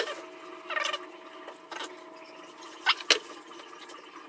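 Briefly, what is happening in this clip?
Wood lathe humming steadily as it spins the bowl.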